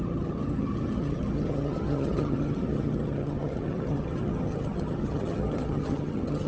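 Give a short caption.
Cub Cadet zero-turn riding mower's engine running steadily at an even pitch while mowing.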